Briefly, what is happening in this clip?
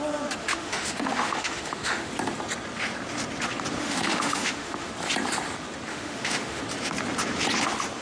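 Tennis rally on a clay court: racket strikes on the ball at irregular spacing, many of them with a player's grunt, and shoes scuffing on the clay.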